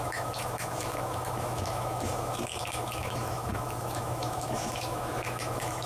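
Pug puppy chewing and gnawing a plush toy, faintly: scattered wet clicks and smacks, with a small cluster about two and a half seconds in, over a low steady hum.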